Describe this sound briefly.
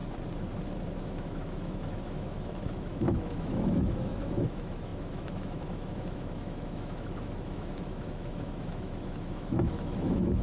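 Steady rain on a stopped vehicle, with the windshield wipers on an intermittent setting.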